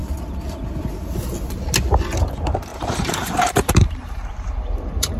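Low, steady rumble of a car, with several sharp clicks and knocks about two seconds in, around four seconds in and once more near the end.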